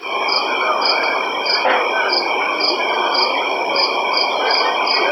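A faint chorus of night insects: steady high trilling with a regular chirp pulsing about three times a second. A single short click comes about two seconds in.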